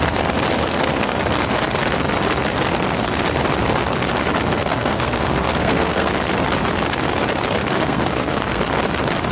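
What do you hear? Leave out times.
MiniMax ultralight's Hirth F33 single-cylinder two-stroke engine running steadily in flight, mixed with heavy wind rush over the microphone in the open cockpit.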